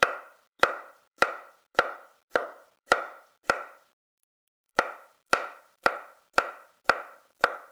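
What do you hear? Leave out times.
Chef's knife cutting green olives on a wooden cutting board, each stroke knocking on the board.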